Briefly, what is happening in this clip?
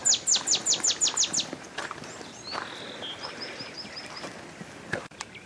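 Wild songbirds singing.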